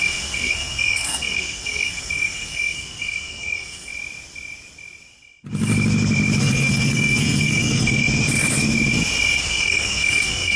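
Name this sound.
cricket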